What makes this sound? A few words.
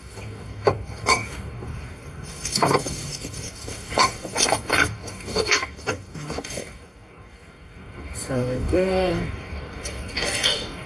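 hand tools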